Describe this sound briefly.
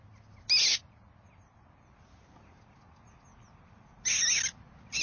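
Four short, high-pitched squeaks made with the mouth to call rabbits out of their warren.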